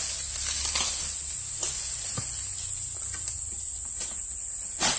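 Dry oil palm fronds rustling and scraping against a long harvesting pole, with scattered clicks and one louder rustling burst about five seconds in, over a steady high insect drone.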